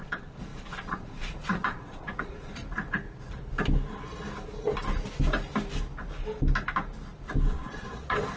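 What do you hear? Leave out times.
Handheld tubing cutter turned around a copper water pipe, its wheel scoring the pipe with irregular metallic clicks and scrapes.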